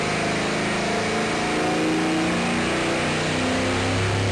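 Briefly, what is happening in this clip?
454 cubic-inch small-block Chevy stroker V8 running under load on an engine dyno.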